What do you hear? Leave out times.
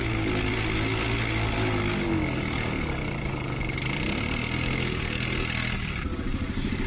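Quad bike (ATV) engines running, a steady idle with the revs rising and falling as a quad is worked through deep mud.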